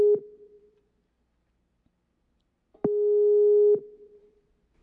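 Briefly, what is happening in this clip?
Skype outgoing-call ringing tone.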